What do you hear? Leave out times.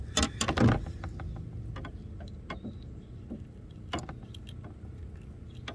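Handling noise as a small bream is taken off the hook by hand.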